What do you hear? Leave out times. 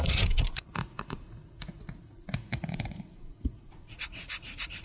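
Close-up handling sounds of re-pressing loose face powder in a metal pan: a metal spoon scraping and tapping the powder, with two sharp knocks.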